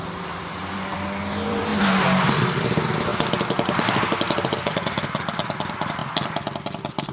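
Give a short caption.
Tuned cars, among them a Volkswagen Scirocco, an Audi S3 and a Mk5 Golf R32 with its 3.2 VR6, accelerating hard away one after another, engines revving up through the gears with the pitch climbing and dropping at each upshift.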